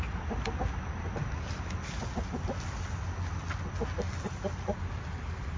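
Several chickens clucking in short, scattered notes while feeding, over a steady low rumble, with a few sharp clicks.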